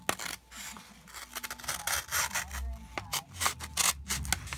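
Gerber Dime mini multi-tool's small knife blade slicing through a sheet of paper: a run of crisp crackling paper-cutting sounds with rustling as the sheet is handled.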